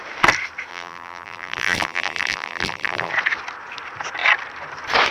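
Close rustling, crackling and scraping of dry leaf litter and undergrowth as an animal moves about right at a trail camera. It comes as a series of sharp, irregular crackles, the loudest about one and a half seconds in.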